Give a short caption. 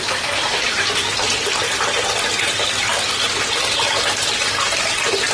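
Hot-spring water pouring steadily from a rock spout into a stone open-air bath, a continuous splashing flow.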